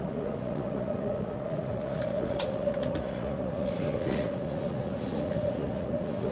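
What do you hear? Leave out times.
Running noise inside a JR East E257 series limited-express car under way: a steady rumble with a steady hum.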